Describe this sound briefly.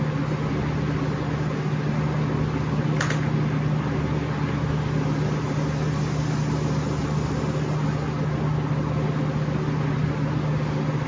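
A steady low mechanical hum in the room, with three long soft airy hisses of vapour being drawn through and blown out from a Copper Phantom dripping atomizer.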